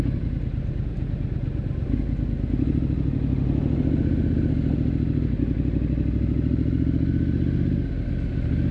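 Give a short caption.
Triumph Scrambler 900's parallel-twin engine running on the move, with wind rush over the microphone.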